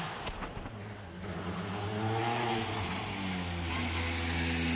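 Hyundai i20 N Rally1 rally car's 1.6-litre turbocharged four-cylinder engine running at low revs as the car rolls up. The engine note rises a little about two seconds in, then holds steady.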